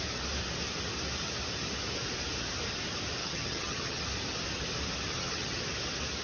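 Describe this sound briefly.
Waterfall: water pouring over rocks in a steady, full rush.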